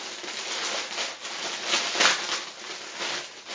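Clear plastic wrapping crinkling and rustling as a folded fabric item is handled inside it, loudest about one and a half to two seconds in.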